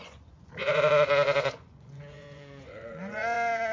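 Zwartbles ewes bleating: one loud, wavering bleat about a second in, then a lower, longer bleat that rises in pitch near the end.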